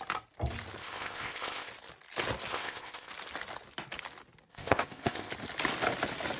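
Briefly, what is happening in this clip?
Plastic and foil candy wrappers crinkling and rustling as handfuls of wrapped sweets are scooped up, shuffled and dropped onto a heap, with sharp crackles throughout.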